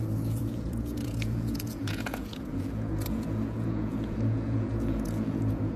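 A cat licking and smacking at a squeeze-tube lickable treat, making a string of short wet clicks. A steady low hum runs underneath and is the loudest sound.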